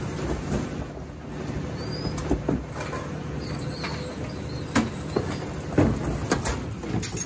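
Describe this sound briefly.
Mack LR rear-loader garbage truck working with its Heil Formula 4060 packer.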